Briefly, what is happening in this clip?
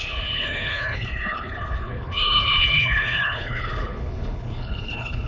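Kitten meowing repeatedly: about five or six high calls, the longer ones falling in pitch.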